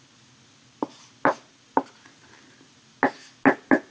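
Felt-tip marker, partly dried out, writing figures on a paper pad: about seven short, sharp strokes, three in the first half and four in quicker succession near the end.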